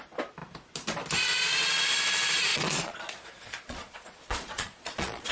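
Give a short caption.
A handheld power drill driving screws into a round electrical box on a plywood ceiling: several runs of the motor.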